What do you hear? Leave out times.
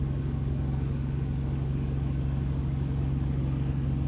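Light helicopter's engine and rotor droning steadily in flight, heard from inside the cabin.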